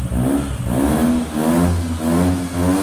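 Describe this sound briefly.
Yamaha TMAX 530's parallel-twin engine idling through an Akrapovic full-system exhaust with a black muffler.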